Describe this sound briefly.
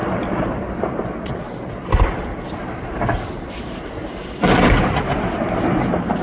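Aerial firework shells bursting overhead.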